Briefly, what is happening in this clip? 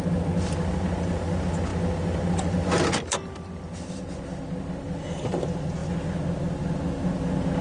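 Warm idle of a 1985 Camaro's 305 Tuned Port Injection LB9 V8, heard from the cabin with the transmission in drive, running steadily with a little idle variation that is normal for this car.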